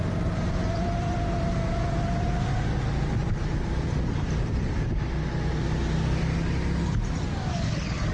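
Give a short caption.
Indoor go-kart engine running hard, heard onboard, its pitch rising and falling with the throttle through the corners over a dense, steady rumble.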